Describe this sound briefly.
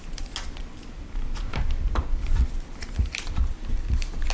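Scattered light clicks and taps of two wired HVAC dual run capacitors being handled and turned over in the hands: metal cans and crimped spade connectors knocking together.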